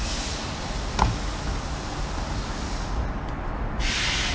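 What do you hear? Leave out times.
Large steel snap ring being worked into its groove in a Chrysler 62TE transmission's input clutch drum with snap ring pliers: scattered sharp metallic clicks and scrapes over a steady low hum. The ring is a stiff fit and takes a struggle to seat.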